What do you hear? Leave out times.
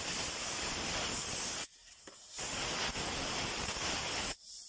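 Compressed-air blow gun hissing in long blasts over the fuel pump's lock ring on the fuel tank.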